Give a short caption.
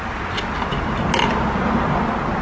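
Scattered small metallic clicks and clinks of hand tools, bolts and engine parts being handled during an engine teardown.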